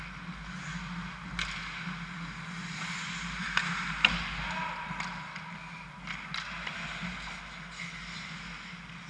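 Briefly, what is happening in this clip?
Ice hockey play: skates scraping on the ice and scattered sharp clacks of sticks and puck over a steady low hum, with occasional distant shouts.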